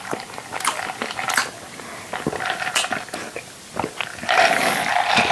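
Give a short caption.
A person chewing a mouthful of plant-based Beyond Burger on a soft bun with the mouth closed, picked up close by a lapel microphone: irregular soft wet smacks and mouth clicks, with a few sharper clicks scattered through.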